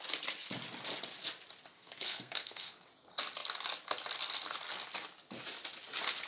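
Plastic and paper wrapping crinkling and crackling irregularly as it is handled and pulled open, with a short lull about two and a half seconds in.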